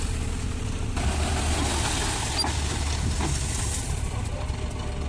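Sonalika 35 DI tractor's diesel engine running steadily with a low hum while soil slides out of its tipped trolley with a rushing hiss. A single sharp knock comes about halfway through.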